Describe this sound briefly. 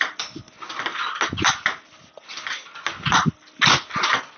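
Table tennis ball clicking off the table and the rubber-faced paddle in a quick, irregular run of knocks as a player loops ball after ball.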